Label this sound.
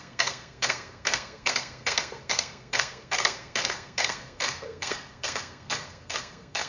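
clicking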